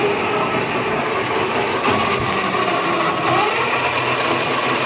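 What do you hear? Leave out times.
Electric drive motor fitted to a motorcycle's rear wheel, spinning up on the throttle.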